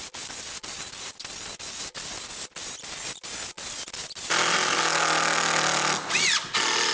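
DeWalt cordless impact drivers (a 20 V DCF787 and a compact 12 V DCF801) hammering screws into a timber beam. For the first half they stop and start in short runs, then from a little past halfway comes a louder, unbroken run of hammering.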